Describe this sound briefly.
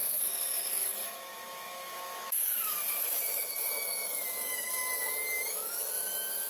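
Band saw cutting through a thick block of glued-up wood strips: a steady high whine with the rasp of the blade in the wood.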